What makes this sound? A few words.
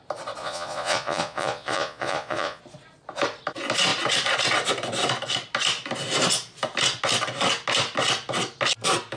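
paint scraper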